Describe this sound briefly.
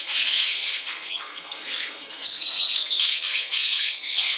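Moluccan cockatoo squawking: loud, harsh screeches repeated in runs.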